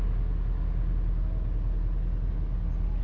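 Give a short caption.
Steady low drone of a small car ferry's engine.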